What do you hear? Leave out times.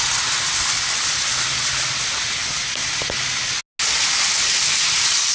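N-scale model trains running on the layout's track.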